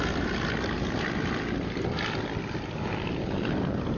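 Royal Aircraft Factory S.E.5a biplane's engine and propeller running steadily as it flies a display overhead.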